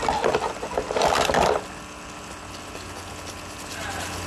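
Hands wetting and working something at a sink: a jumble of wet rubbing and handling noises, loudest just over a second in, that stops after about two seconds.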